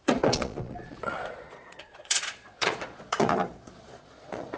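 A string of sharp metal knocks and rattles from a steel breaker-panel cover and door being handled and taken off.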